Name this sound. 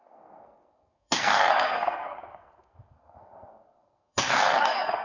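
rifle gunshot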